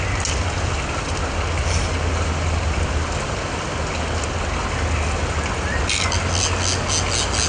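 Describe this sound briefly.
Steady low rumble of outdoor background noise.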